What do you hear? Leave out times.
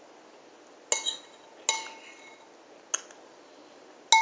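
A spoon clinking and scraping against a bowl while scooping ice cream, in irregular runs of quick clinks with pauses between. Each strike leaves the bowl ringing briefly.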